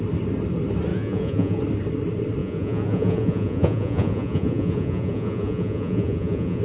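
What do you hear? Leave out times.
Moving passenger train heard from inside the carriage: a steady, low running rumble from the wheels on the track, with scattered clicks and one sharper click late on.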